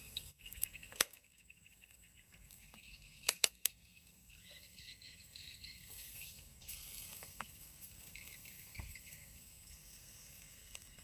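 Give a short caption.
Birds chirping now and then over a low steady hiss, with a handful of sharp clicks from squid skewers being turned and basted on a charcoal grill.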